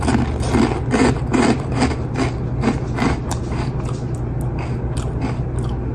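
Crunchy dry chocolate O-shaped cereal being chewed, a steady run of crisp crunches about two to three a second that fade out after about four seconds.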